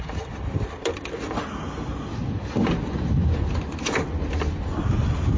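A few sharp plastic clicks and fumbling of hands pushing wire connectors onto the terminals of a dashboard rocker switch, over a low rumble. The sharpest click comes about half a second in.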